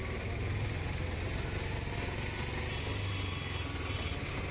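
Steady running noise of a moving three-wheeled rickshaw heard from inside its open cabin: a continuous low rumble under road and traffic noise.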